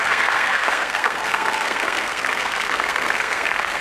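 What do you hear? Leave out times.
Audience applauding, a dense, steady clapping.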